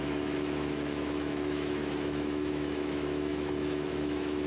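Small outboard motor driving an inflatable dinghy at steady speed, a constant drone over the rush of water from the hull and wake.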